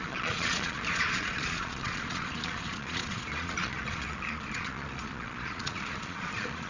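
A crowd of waterbirds gathered for bread, making many short overlapping calls.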